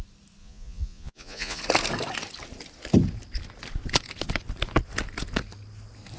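A quick run of sharp clicks and knocks from a just-caught small largemouth bass and the fishing rod being handled in a canoe, with a few duller thumps among them.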